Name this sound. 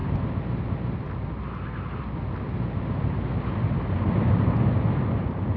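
wind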